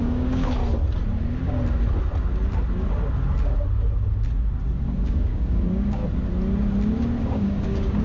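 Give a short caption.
Toyota Chaser JZX100's turbocharged 1JZ VVT-i straight-six, heard from inside the cabin while drifting, its revs rising and falling again and again over a steady low rumble.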